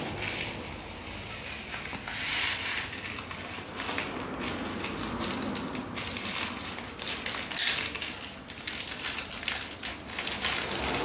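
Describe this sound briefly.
Thin plastic bag crinkling and rustling as it is squeezed and emptied, with foam beads spilling into a glass bowl of slime.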